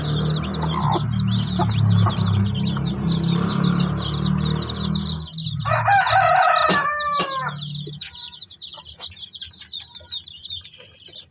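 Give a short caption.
Day-old chicks peeping constantly in high, falling notes while the broody hen clucks low and rapidly beside them.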